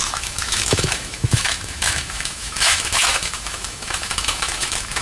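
Foil trading-card pack being torn open and its wrapper crinkled: a run of faint crackles and rips, loudest about two and a half seconds in.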